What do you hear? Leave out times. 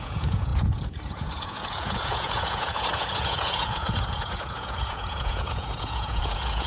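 Toy RC monster truck's small electric motor and gearbox whining steadily as it drives over dirt, over a low rumble.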